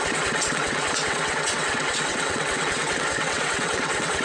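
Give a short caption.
Large log band sawmill running loudly and continuously as a big log is fed through the blade, a dense mechanical drone.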